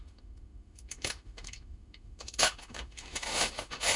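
Foil wrapper of a Pokémon booster pack crinkling and tearing open by hand, in scattered sharp rustles that grow denser in the second half.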